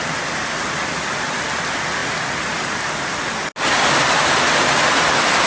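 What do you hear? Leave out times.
Heavy rain pouring steadily.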